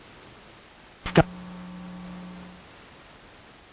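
Steady background hiss. A little over a second in comes a short word, followed by a flat, low steady hum with overtones that lasts about a second and a half and then stops.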